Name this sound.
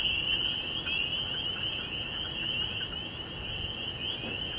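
insects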